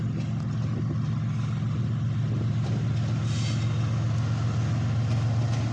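Pakistan Railways GEU40 diesel-electric locomotive hauling a freight train, its engine running with a steady low drone that grows louder as it approaches.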